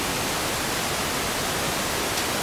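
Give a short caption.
Steady faint hiss of background room tone, with no distinct sound standing out.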